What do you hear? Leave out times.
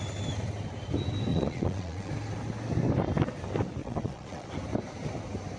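Busy street sound of passing motor vehicles over a steady low hum.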